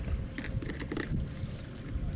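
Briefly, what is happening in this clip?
Wind buffeting the microphone in a low rumble, with scattered knocks and rustling as fish and a mesh weigh bag are handled in a boat.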